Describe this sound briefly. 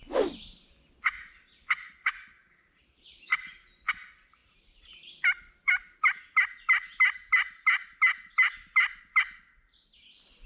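Pinhoti turkey pot call scratched with a striker, imitating a hen turkey to draw a gobbler. Scattered single clucks and short yelps come first.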